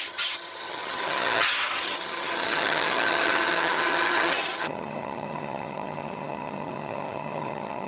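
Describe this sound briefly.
Drill press boring through steel plate: a loud, harsh cutting noise broken by many short gaps.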